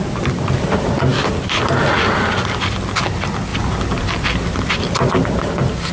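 Small screwdriver driving a tiny machine screw into a 3D printer's endstop mount: a handful of light, separate clicks and scrapes of the tool and small metal parts. The screw turns freely but is not yet tight.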